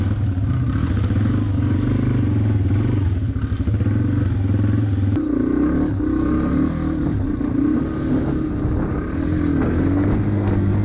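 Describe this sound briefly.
Yamaha AG200 single-cylinder four-stroke trail bike engine running as it is ridden over a rough dirt trail, heard from the rider's seat, its note rising and falling with the throttle.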